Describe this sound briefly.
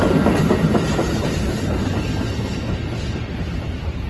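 Amtrak passenger cars rolling past at speed: a steady rumble and clatter of steel wheels on the rails.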